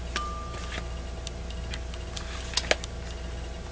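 A few irregular light clicks and taps from thin hardcover picture books being handled and swapped, over a steady low electrical hum.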